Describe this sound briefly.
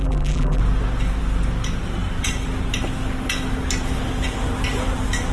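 Footsteps on a paved street.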